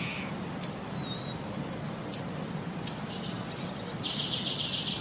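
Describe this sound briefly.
Looping bird-chirp ambience track.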